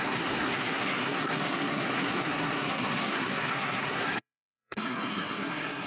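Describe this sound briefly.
Jeep Grand Cherokee engine idling steadily, a constant even hum.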